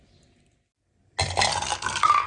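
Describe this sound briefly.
Plastic cling film crinkling and rustling softly, in repeated strokes, as it is pressed and smoothed over a baking tray by hand.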